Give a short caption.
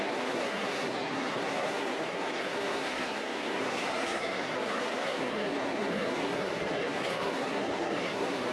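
A freight train of tank wagons, hauled by two electric locomotives, rolling past close by at speed. The wheels run loudly and steadily on the rails.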